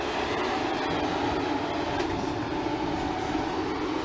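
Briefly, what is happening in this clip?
Locomotive-hauled passenger train departing and rolling past close by: a loud, steady rumble of the coaches' wheels on the rails.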